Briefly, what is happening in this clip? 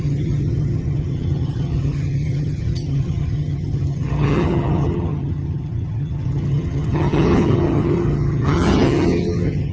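Motorcycle engines running as a slow procession of bikes rolls past, a continuous low drone. Riders rev their engines.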